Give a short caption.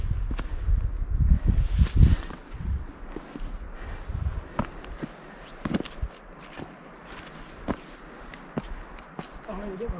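Footsteps on a rocky mountain trail, scattered sharp steps and crunches over rock, dry grass and twigs.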